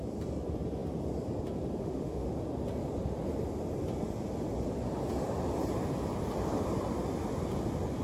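Heavy surf breaking on a sand beach, mixed with wind buffeting the microphone: a steady loud rush that swells a little about four and a half seconds in.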